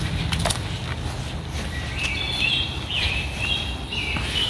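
Woodland birds chirping and calling in short repeated notes over a steady low rumble, with a couple of faint crackles of footsteps on dry leaf litter early on.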